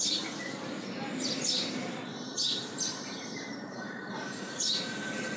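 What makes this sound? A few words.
bird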